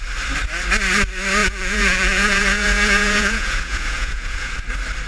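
Husqvarna TC125 two-stroke motocross engine under way at speed, with wind buffeting the onboard microphone. The engine note climbs, holds steady for a couple of seconds, then drops away about two thirds of the way through.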